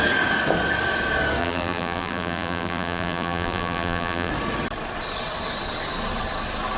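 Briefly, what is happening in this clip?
Jeep Wrangler crawling along a rocky dirt trail, its engine and drivetrain running steadily under tyre noise.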